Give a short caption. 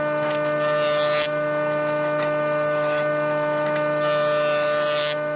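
Woodworking machines cutting wood.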